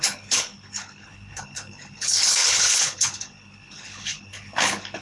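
Clinks and knocks of a glass mixing bowl and small dishes being handled on a countertop: a few sharp clicks, with about a second of loud rustling hiss near the middle.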